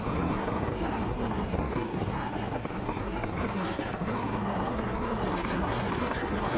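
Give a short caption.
Wind rushing at the window of a moving express passenger train and buffeting the microphone, over the steady running noise of the train on the track.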